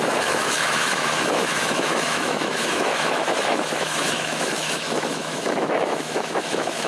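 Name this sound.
light aircraft engine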